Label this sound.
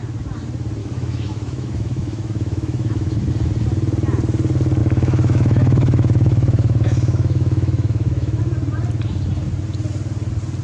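vehicle engine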